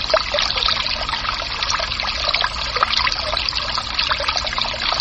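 Water trickling steadily, with many small splashes.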